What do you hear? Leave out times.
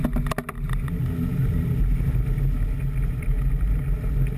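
Loud, steady, muffled rumble of a mountain bike being ridden, picked up by a handlebar-mounted GoPro HERO2 in its waterproof housing: tyre and frame vibration carried through the handlebars.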